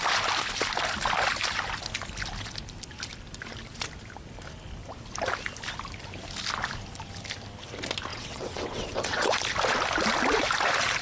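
Shallow muddy water splashing and sloshing as a person wades and digs through mud by hand. The splashing is busiest near the start and again toward the end, with quieter dribbling in between.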